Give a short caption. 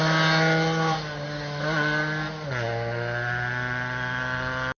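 Motorcycle engines running through a hairpin bend, one bike after another, their revs rising and falling as the riders roll off, change gear and accelerate out of the curve.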